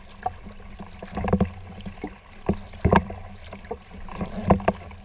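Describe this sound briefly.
Kayak being paddled.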